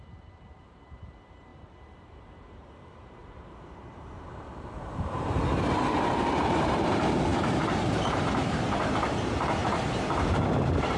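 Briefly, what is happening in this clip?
A freight train of tank wagons approaches and passes over the level crossing, its wheels clattering rhythmically over the rail joints.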